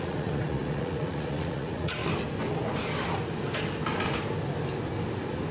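A metal ladle stirring a large aluminium pot of cooked chickpeas in gravy: several short scraping, sloshing strokes over a steady low rumble.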